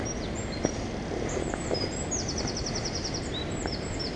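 A small songbird singing: a run of short high notes, then a fast even trill of about a dozen notes in under a second, over a steady background hiss.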